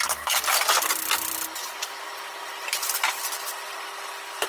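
Kitchen knife and tofu blocks handled on a mango-wood cutting board: a quick run of knocks and taps in the first second and a half, a few lighter taps about three seconds in, and a single sharp tap near the end.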